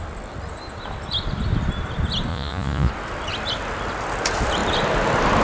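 Male house finch giving short chirp contact calls, about half a dozen, some in quick pairs, over a steady low rumble; a hiss builds near the end.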